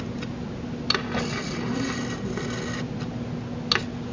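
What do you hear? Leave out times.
Caulk-removal scraper blade scraping old silicone caulk out of the joint between countertop and tile backsplash, in repeated short rasping strokes, with a couple of sharp clicks.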